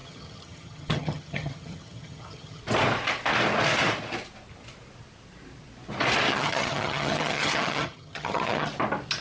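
A single sharp knock about a second in, as a metal insulated water bottle is set down on the table, followed by three stretches of loud rustling and handling noise.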